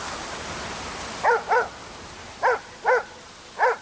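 A dog barks five times, in two quick pairs and then once more, each bark short and pitched. A soft rushing hiss fills the first second and a half.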